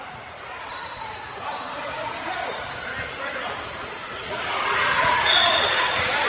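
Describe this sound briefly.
Basketball bouncing on a hardwood gym floor during play, over a hubbub of players' and spectators' voices echoing in a large gym.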